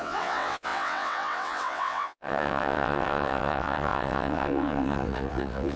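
Laughter, giggling and chuckling, starting after a short silence, cut off abruptly about half a second in and again about two seconds in, and fading out at the end.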